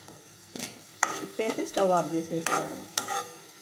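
Spatula stirring thick ridge gourd and egg curry in an aluminium kadai over a light sizzle, starting about a second in, with scraping squeaks and several sharp knocks of the spatula against the pan.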